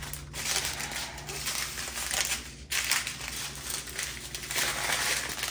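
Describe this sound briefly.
Small clear plastic bags of diamond painting drills crinkling and rustling in uneven spells as a strip of them is lifted and sorted by hand.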